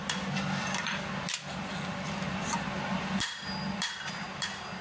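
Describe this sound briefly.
Blacksmith's hammer striking red-hot steel plate on an anvil, each blow ringing briefly.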